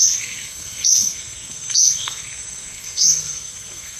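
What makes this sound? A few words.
bird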